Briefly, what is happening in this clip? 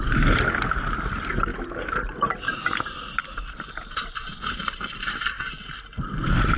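Scuba diver breathing through a regulator underwater.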